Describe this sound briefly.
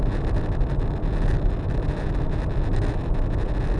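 Steady road and driving noise inside a car cruising on a highway, heard through a dashcam with a lot of vibration noise: mostly an even low rumble.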